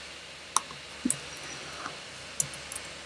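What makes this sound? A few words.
computer keyboard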